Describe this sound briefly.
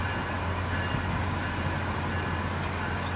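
Diesel locomotive of a two-car passenger train, an F40PH-2, running as the train pulls away: a steady low drone that fades slightly. A steady high-pitched insect whine runs over it.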